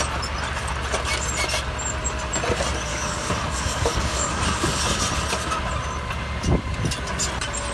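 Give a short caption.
Heavy diesel earthmoving machinery running steadily under load, with a constant low engine drone and scattered metal clanks and rattles.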